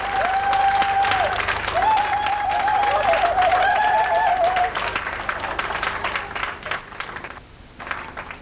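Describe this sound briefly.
A hall audience applauding.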